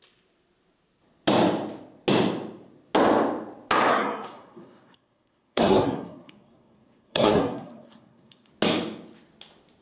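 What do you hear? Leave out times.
Chopping blows on wood: about nine heavy strikes in quick succession, each ringing out briefly.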